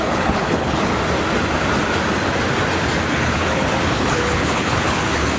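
Freight train rolling past: a loud, steady rumble and rattle of tank cars, boxcars and covered hopper cars running over the rails.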